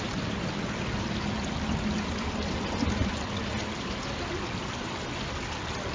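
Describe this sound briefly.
Shallow stream spilling over a low weir: a steady babble and splash of running water.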